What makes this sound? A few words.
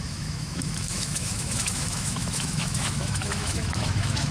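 monkey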